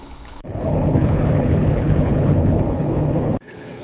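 A loud, steady low noise without any clear pitch, lasting about three seconds and starting and stopping abruptly at cuts.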